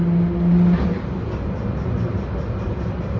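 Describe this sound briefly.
London Underground 1972 Stock Bakerloo line train heard from inside the carriage.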